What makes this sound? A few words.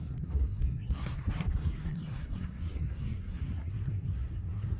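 outdoor ambience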